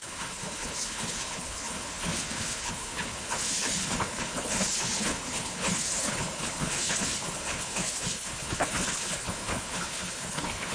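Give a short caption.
Small steam tank locomotive moving off with a train, steam hissing loudly from its cylinders.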